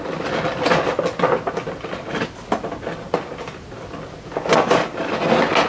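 Long kitchen knife scraping and cutting at a clear plastic package, with scattered plastic clicks and crackles and a quick run of sharper clicks near the end.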